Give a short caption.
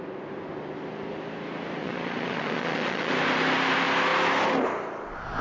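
Ford Mustang Dark Horse's 5.0-litre V8 exhaust in repeated hard pulls.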